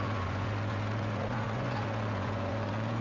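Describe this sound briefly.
New Holland 3630 tractor's three-cylinder diesel engine running steadily at a constant pitch, under load as it pulls a tillage implement through hard, dry soil.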